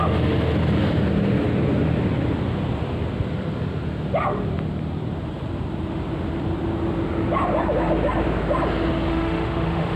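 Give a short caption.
A handful of short animal calls.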